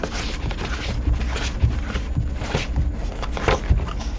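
Sheets of patterned paper and cardstock rustling and sliding against each other as a stack is leafed through by hand, with a few soft flicks and taps of the edges.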